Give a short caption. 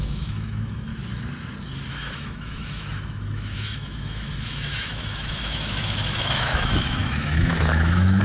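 Losi Mini-T 2.0 brushless RC stadium truck on a 3S LiPo.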